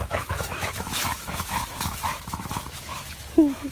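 A stocky American Bully dog panting hard in quick, irregular breaths.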